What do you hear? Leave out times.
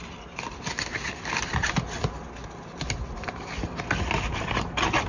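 Paper bills and a hole-punched binder envelope rustling and crinkling as two-dollar bills are handled and slid into the envelope.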